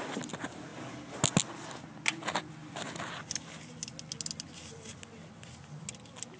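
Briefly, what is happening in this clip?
Scattered light metallic clicks and clinks of hand tools being handled.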